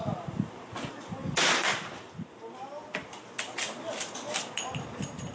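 A single loud shot from a lever-action .357 Magnum saddle rifle about one and a half seconds in, with a short echo, then several fainter sharp cracks over the next few seconds.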